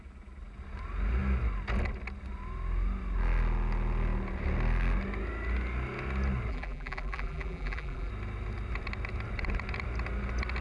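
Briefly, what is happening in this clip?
Motorcycle engine, recorded from a camera mounted on the bike.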